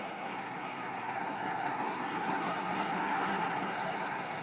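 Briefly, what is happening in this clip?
Poulan two-stroke chainsaw cutting through a tree trunk.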